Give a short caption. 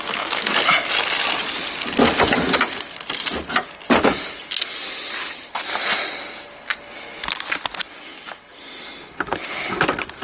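A replacement car battery being lifted and set down by hand into its engine-bay tray: irregular knocks and clunks of the battery case against the tray and surrounding parts, with some rustling.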